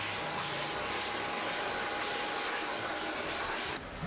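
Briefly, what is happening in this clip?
Handheld hair dryer blowing hair dry against a brush.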